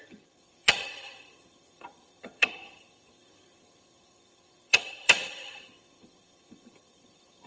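Light hammer taps on a metal driver, seating a new bearing into a John Deere 318 mower-deck spindle hub. About six sharp metallic taps, each with a short ring: one about a second in, three lighter ones around two seconds, and a pair about five seconds in.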